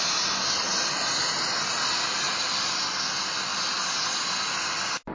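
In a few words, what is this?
TIG welder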